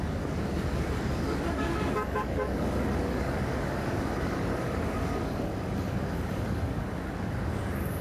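Steady road traffic rumble with car horns tooting, including a short run of toots about one and a half to two and a half seconds in.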